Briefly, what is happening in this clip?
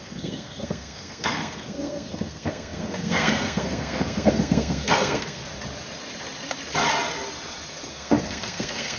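Hunslet Austerity 0-6-0ST saddle-tank steam locomotive with its steam-driven Westinghouse air-brake pump panting.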